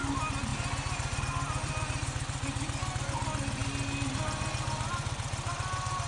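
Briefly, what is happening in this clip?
Indian Challenger Dark Horse's V-twin engine idling steadily, with a fast, even low pulse.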